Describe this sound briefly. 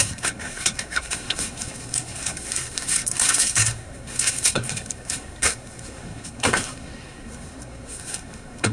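Foil trading-card pack wrappers crinkling and tearing as packs are ripped open, with scattered sharp clicks of cards being handled.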